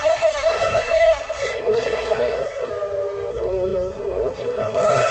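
Steam locomotive's chime whistle blown in one long blast, several notes sounding together. The pitch sags a little partway through, and the whistle swells louder near the end.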